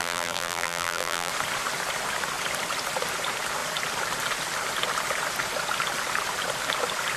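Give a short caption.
Gentle stream babbling over rocks: a steady, even rush of flowing water with fine splashes and trickles throughout.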